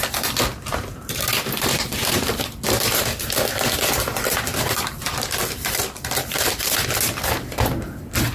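Paper card and a clear plastic sleeve being handled, crinkling and rustling in many quick, irregular bursts that stop near the end.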